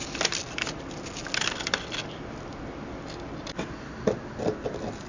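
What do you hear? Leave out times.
Metal tongs clinking and scraping against a stainless steel tray as fried churros are turned in granulated sugar, in a string of short clatters. Later, crisp sugared churros crunch as they are broken apart by hand.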